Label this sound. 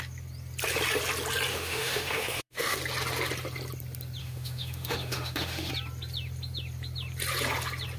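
water pouring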